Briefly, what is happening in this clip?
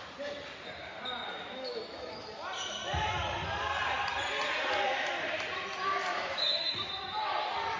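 Basketball game sounds in a large, echoing gym: a ball bouncing on a hardwood court with many short strikes, and players and spectators calling out.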